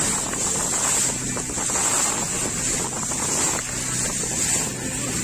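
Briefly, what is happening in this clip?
Speedboat engine running steadily at speed, with heavy wind buffeting the microphone.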